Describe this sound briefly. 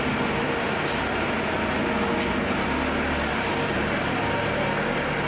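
Topworld C7 truck-mounted concrete mixer pump running steadily at work, its engine and mixer giving a loud, even machine noise with a few steady tones.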